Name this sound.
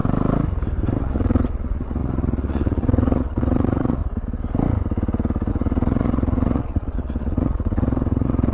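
dirt bike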